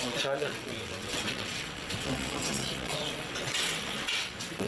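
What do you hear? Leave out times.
Indistinct voices in a room.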